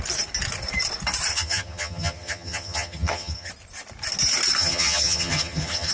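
Team of Belgian draft horses pulling a walking plow through sod: irregular clinks and knocks of trace chains, harness and plow, with a loud knock about three seconds in and a hissing scrape from about four seconds on.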